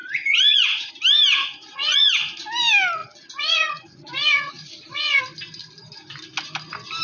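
Rose-ringed (Indian ringneck) parakeet imitating a cat's meow: about seven meows in a row, each rising and falling in pitch. Near the end come a few soft clicks and a short high squawk.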